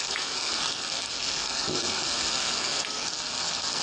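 Corn fritters (buñuelos) deep-frying in a wide pan of hot oil: a steady bubbling sizzle like rain, with a couple of faint clicks.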